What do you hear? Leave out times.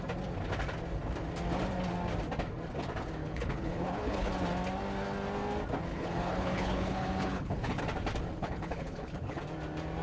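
Mitsubishi Lancer Evolution IX rally car's turbocharged four-cylinder engine heard from inside the cabin at stage pace, its revs climbing and falling again and again through the gear changes. Occasional sharp knocks and a few short high beeps sound over it.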